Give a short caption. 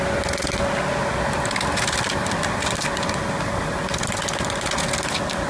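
A floury baker cicada (Aleeta curvicosta) buzzing its wings against concrete in about six short bursts of rapid rattling.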